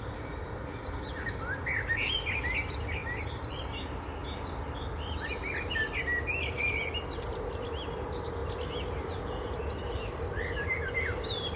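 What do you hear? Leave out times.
Small birds chirping and trilling in short repeated phrases over a steady low rush from a distant train passing along the far bank.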